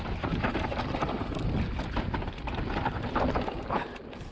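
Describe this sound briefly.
Vitus Sommet CRX full-suspension mountain bike descending a dirt trail at speed: tyres rolling over dirt and roots, with the chain and frame clattering over bumps and wind buffeting the camera microphone.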